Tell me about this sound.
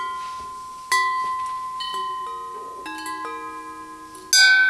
Sound effects > Objects / House appliances
Large brass windchimes
Large brass windchime with wooden striker. Recorded indoors in as neutral environment as I could get, moved randomly to simulate wind driven motion. Recorded with Tascam DR-40X